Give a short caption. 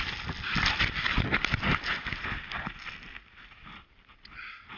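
Action camera handled by a gloved hand.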